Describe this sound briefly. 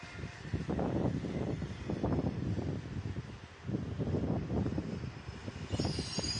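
A freight train of open steel wagons running past close by.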